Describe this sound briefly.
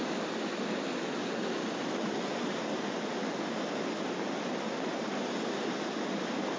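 Steady rushing of a mountain stream swollen in flood, a loud even noise that does not let up.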